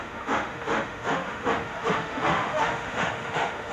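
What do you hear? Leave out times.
PKP class Ol49 two-cylinder steam locomotive working a train past at close range.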